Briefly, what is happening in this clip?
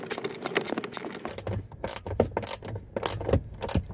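Ratchet wrench with a short 14 mm socket clicking in quick, uneven strokes as it loosens a brake booster mounting bolt.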